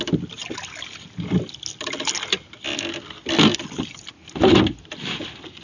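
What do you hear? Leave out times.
A wet fishing longline being hauled by hand over the side of a wooden boat.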